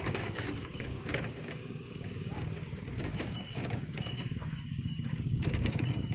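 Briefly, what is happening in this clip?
Small motor scooter engines crossing the railway tracks, one passing close by.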